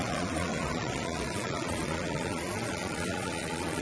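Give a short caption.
Steady rushing noise of surf on a beach, with wind buffeting the microphone.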